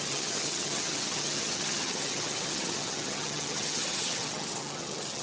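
Ocean surf: waves washing onto a rocky shore, a steady rushing hiss that swells about half a second in, with a brighter wash of a breaking wave about four seconds in.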